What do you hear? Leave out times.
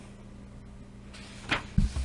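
Paperback colouring book handled by hand: pages turned and pressed flat, giving a few soft thumps and paper rustles.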